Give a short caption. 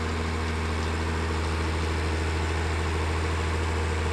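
Fiatagri 160-90 DT tractor's turbocharged 8.1-litre six-cylinder diesel engine working under load as it pulls a four-furrow plough through clay.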